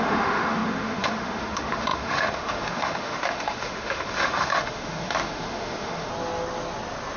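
Young gray squirrel gnawing at a piece of pecan shell: a quick, irregular series of sharp crunching cracks for about four seconds, then it stops.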